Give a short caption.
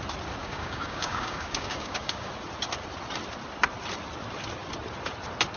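Dry bamboo stems and twigs clicking, knocking and snapping under a person climbing up a bamboo clump: irregular sharp clicks over a rustle of brush.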